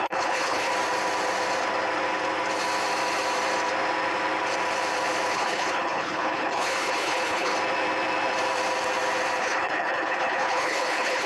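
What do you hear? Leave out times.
Metal lathe turning a workpiece with a carbide-insert cutting tool: a steady machine hum under the continuous scraping hiss of the cut.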